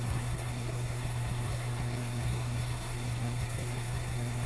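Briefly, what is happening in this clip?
Hot air rework station blowing a steady rush of hot air over a low hum, heating the solder under the TriStar charging IC so the old chip can be lifted off.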